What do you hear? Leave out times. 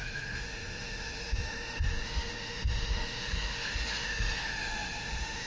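Electric drive motors and gears of a small RC robot car whining, the pitch rising and falling slowly as it speeds up and slows, with a few dull knocks.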